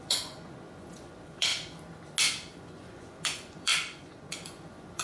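Metal fork and spoon clinking and scraping against a ceramic dinner plate while food is picked up: about seven short, sharp clinks spread out unevenly, the loudest a little over two seconds in.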